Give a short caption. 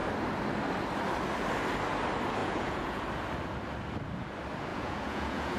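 City street traffic.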